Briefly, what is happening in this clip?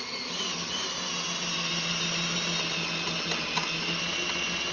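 Cordless drill boring into an old wooden floorboard.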